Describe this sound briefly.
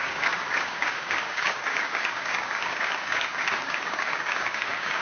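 A large audience applauding without a break, a dense patter of many hands clapping at once.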